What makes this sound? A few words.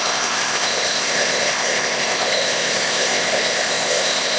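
helicopter engine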